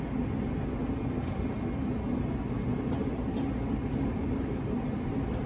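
Steady hum of commercial kitchen machinery, with a constant low tone, and a few faint ticks over it.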